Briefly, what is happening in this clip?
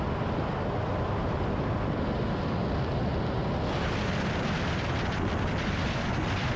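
Airflow rushing and buffeting over the onboard camera microphone of a Skywalker FPV plane in flight.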